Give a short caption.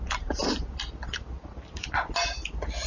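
Close-up eating sounds: wet chewing and mouth clicks as food is shovelled in from a bowl held to the lips with chopsticks.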